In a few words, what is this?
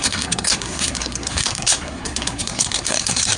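snack wrapper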